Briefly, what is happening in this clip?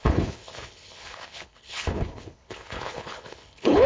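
Footsteps crunching in snow.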